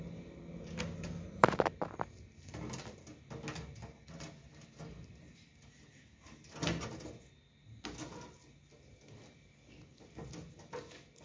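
A pet parrot climbing on a wire-mesh cage: irregular clicks, knocks and rattles of its claws and beak on the wire, with the loudest knock about one and a half seconds in and another about six and a half seconds in.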